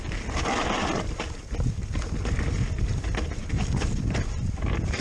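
Electric mountain bike (Giant Stance E+) ridden fast over rough dirt singletrack: a steady rumble of wind on the microphone and tyres on the ground, with frequent clicks and rattles from the bike over bumps. A brief louder rushing hiss comes about half a second in.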